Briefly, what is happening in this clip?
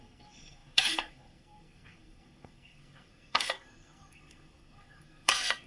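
A spatula scraping and knocking thick marinade out of a steel bowl.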